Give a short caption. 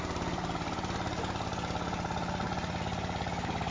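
Single-cylinder horizontal diesel engine of a công nông farm truck running with a rapid, even beat as it pulls a load of logs, its exhaust giving off black smoke under the load.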